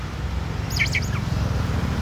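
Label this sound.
engine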